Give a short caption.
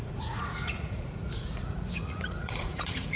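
Sharp smacks of a sepak takraw ball being kicked, a dozen or so scattered through.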